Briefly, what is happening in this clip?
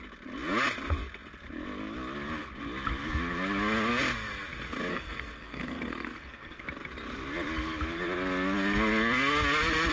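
Honda CR125's single-cylinder two-stroke engine revving up and down repeatedly while riding, heard from a helmet camera.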